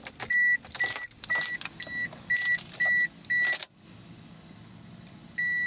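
A 2005 Toyota Corolla's dashboard warning chime beeps seven times, about twice a second, over clicks from the key being turned in the ignition. About three and a half seconds in, the sound changes to the steady low hum of the car's 1.8-litre four-cylinder engine idling just after starting, with one longer beep.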